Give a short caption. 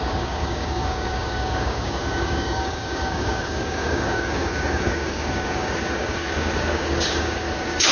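GEU-20 diesel-electric locomotive standing with its engine running, a steady low hum.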